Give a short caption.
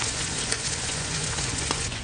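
French toast sizzling as it fries in a frying pan, with light clicks of metal tongs turning the slices.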